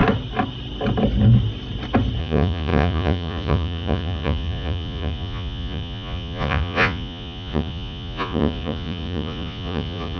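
Hand screwdriver turning out the screws that hold a factory door speaker in its mount, giving irregular small clicks, ticks and scrapes, with a sharper click about seven seconds in.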